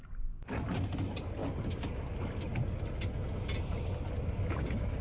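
Boat engine running steadily with a low rumble, mixed with wind and water noise and a scatter of light clicks; it starts abruptly just under a second in.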